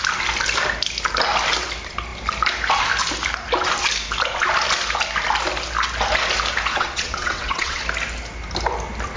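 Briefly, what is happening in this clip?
Water splashing and trickling in a plastic basin as hands scoop it up and pour it over a baby monkey being bathed, in an irregular run of small splashes.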